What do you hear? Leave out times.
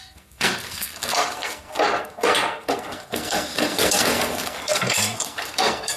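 Hand-tool work on the bolts of a motorcycle's metal shipping stand, with plastic sheeting rustling: bursts of scraping and rubbing.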